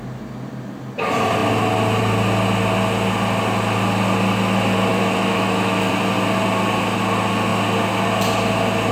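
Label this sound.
irradiator mechanism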